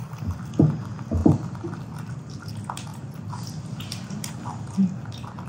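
Pet monkeys eating: faint biting and chewing with scattered small crunches and clicks, and two dull knocks about half a second in.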